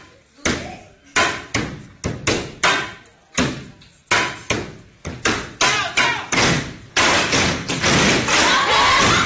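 Step team stomping and striking sticks on a hard floor in a sharp rhythmic pattern, the hits coming faster toward the middle. From about seven seconds in, a crowd cheers and shouts loudly over the steps.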